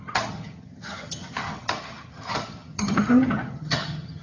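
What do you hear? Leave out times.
A metal ladle and spoons clink and scrape against ceramic bowls and a steel platter as rice porridge is served. The clinks come irregularly throughout.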